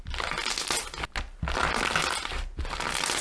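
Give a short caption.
Hands squeezing and kneading a fluffy white slime with pink bits, giving dense crackling, crinkling squelches in short bursts.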